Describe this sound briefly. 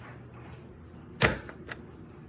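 Knocks and bangs, likely on a door or wall, to set off a dog.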